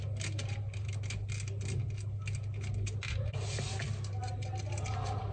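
Small screwdriver working at the screws of a toy RC car's plastic chassis, with many light clicks, ticks and scrapes of plastic being handled, and two louder knocks about three seconds in as the car is turned over and set down. A steady low hum runs underneath.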